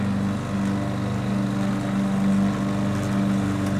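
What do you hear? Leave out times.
Craftsman walk-behind gas lawn mower's small engine running steadily at a constant speed while being pushed across grass.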